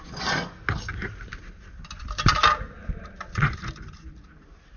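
Several light metal clinks and scrapes from handling a car headlight in its metal mounting bucket and a chrome trim ring on a workbench, the loudest about two and a half seconds in.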